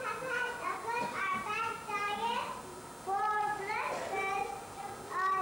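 Young children's high-pitched voices speaking.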